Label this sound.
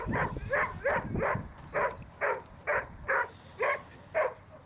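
dog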